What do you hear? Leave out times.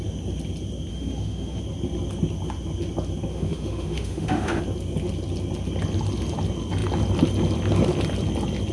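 Thick fish maw soup bubbling at a simmer in a steel pot on a gas burner, with a fine, steady crackle of bursting bubbles over a low hum. A ladle stirs now and then, making a few faint clicks.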